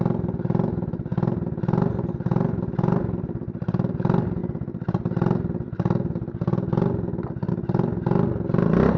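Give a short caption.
A modified 110 cc single-cylinder four-stroke quad engine.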